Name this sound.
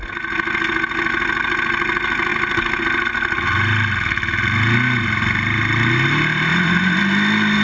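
ATV engine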